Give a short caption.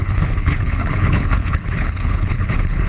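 Heavy, steady rumble with frequent knocks, heard on board an FRC competition robot as it drives and jolts around the field.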